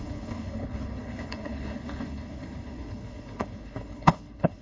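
Black plastic air-filter housing cover being pressed onto the engine: four sharp plastic clicks in the last second and a half as it seats and its clips snap shut, over a steady low background rumble.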